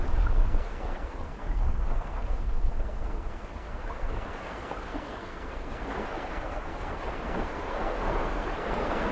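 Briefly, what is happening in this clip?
Small sea waves washing onto a gravel beach.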